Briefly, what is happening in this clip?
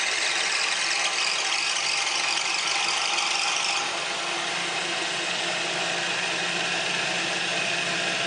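Ball-bearing motor running: the steel flywheel spins in its current-carrying ball bearings with a steady whirring rattle.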